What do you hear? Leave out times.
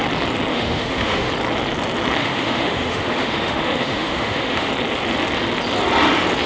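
Steady rushing noise of riding a bicycle, wind and road noise on the microphone, with a few short knocks.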